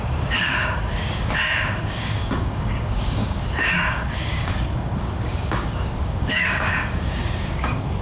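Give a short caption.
Insects shrilling steadily at a high pitch.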